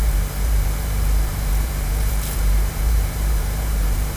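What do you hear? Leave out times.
Steady low electrical hum with a wavering rumble under it, background noise picked up by the recording microphone.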